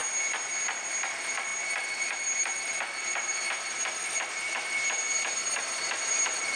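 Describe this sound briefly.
Forrest horizontal bandsaw cutting through a bathtub insert's front skirt and foam feet.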